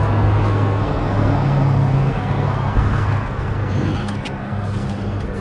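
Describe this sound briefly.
Electric scooter riding along: wind rushing over the microphone with a steady low hum.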